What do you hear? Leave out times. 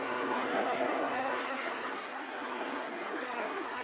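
CB radio receiver hissing with static.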